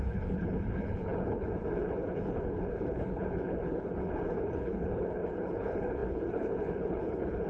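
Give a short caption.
Hankyu 9300 series electric train (Toyo IGBT-VVVF drive) running at steady speed, heard from inside the passenger car. The wheels rumble on the rails with a steady hum, and there are no marked changes in pitch or level.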